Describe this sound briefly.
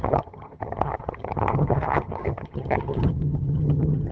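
Underwater bubbling and gurgling from a scuba diver's exhaled air rising from the regulator, coming in irregular bursts.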